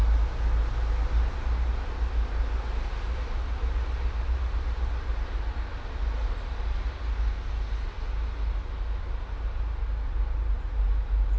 all the mornings of the ... - jan 16 2013 wed
16 January 2013, 08:05